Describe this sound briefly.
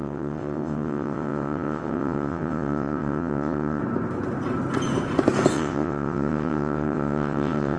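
Cabin noise of a moving route bus: the diesel engine running under steady road noise, its note stepping in pitch a few times.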